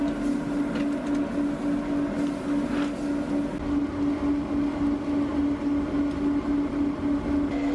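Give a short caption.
Belt-driven mill machinery powered by an electric motor running, a loud steady hum that holds one pitch throughout.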